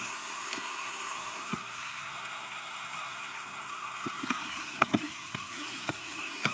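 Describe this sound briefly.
Electric motors of a radio-controlled model excavator whining as it digs and swings, the pitch stepping up and down as the motors start, stop and change load.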